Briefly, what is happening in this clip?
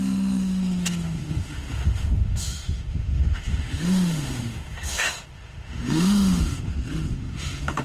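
A person imitating a truck engine with their voice.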